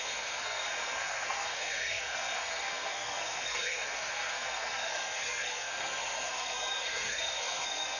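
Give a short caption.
Flat-faced hairdryer running steadily: a rushing blast of air with a thin motor whine, blowing wet poured acrylic paint outward across a canvas.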